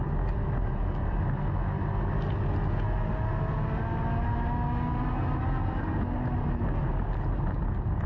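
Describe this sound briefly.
Race car engine heard from inside the car's cockpit, running hard at racing speed. The loud engine note climbs several times under acceleration and drops back between the climbs.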